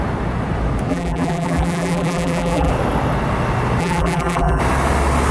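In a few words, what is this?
tram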